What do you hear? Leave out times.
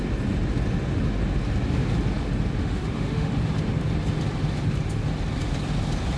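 Airbus A320 cabin noise while taxiing: the IAE V2500 engines running at idle over a steady low rumble of the airframe and wheels.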